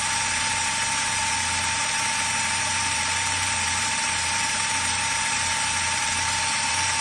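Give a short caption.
Camcorder tape rewinding.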